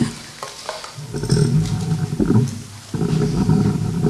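Microphone handling noise: low rumbles and bumps as a microphone is moved and adjusted on its stand.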